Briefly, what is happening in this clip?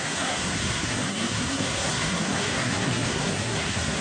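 Heavy rain pouring steadily in a thunderstorm.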